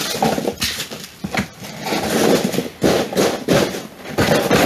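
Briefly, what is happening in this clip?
A cardboard shipping box and its packing being handled.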